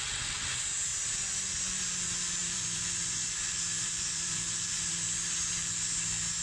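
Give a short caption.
Ryobi angle grinder with a 40-grit flap sanding disc grinding the steel face of an axe head: a steady loud whine and rasp.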